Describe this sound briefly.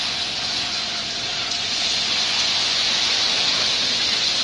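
Steady rushing hiss and rumble of a concrete pump truck running during a concrete pour, with no clear beat.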